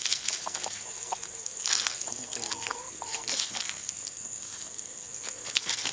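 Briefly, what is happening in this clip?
Backyard chickens clucking in short, bending calls.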